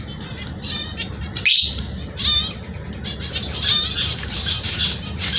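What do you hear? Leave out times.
A pair of blue Fischer's lovebirds chattering: rapid, high-pitched chirps and twitters almost without pause, over a steady low hum.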